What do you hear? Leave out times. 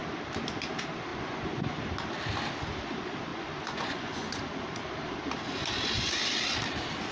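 Toy remote-control car being driven over a stone tile floor: irregular light clicks.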